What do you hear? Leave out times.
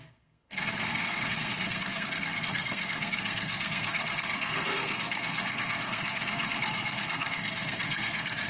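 Four quick clicks.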